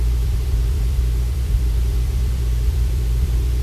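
Cessna 150's four-cylinder Continental O-200 engine and propeller giving a steady, low, muffled drone in the cabin during the landing approach.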